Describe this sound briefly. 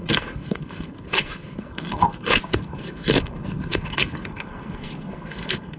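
Knife carving a wooden spoon blank.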